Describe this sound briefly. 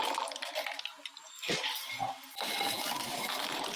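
Small garden trowel scraping and tipping potting soil into a ceramic plant pot.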